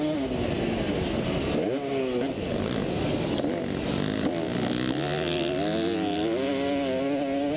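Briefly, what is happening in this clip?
Motocross bike engine at full race pace, heard close from a helmet camera, its pitch climbing and dropping again and again as the rider opens and closes the throttle and shifts gears.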